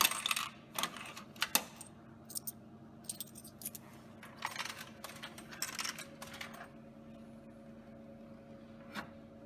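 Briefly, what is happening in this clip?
50p coins clattering through a vending machine's coin mechanism and dropping into the return tray, again and again in short clusters of clinks and clicks, over a steady hum.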